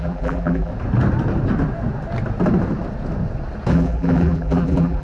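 Irregular heavy chopping thuds of a long knife hacking a big fish into thick pieces on a wooden block, several blows with loud knocks about three and a half seconds in.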